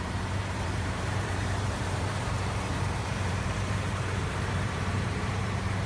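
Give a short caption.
A New Holland harvesting machine's engine running steadily at close range, a constant deep hum with no change in speed.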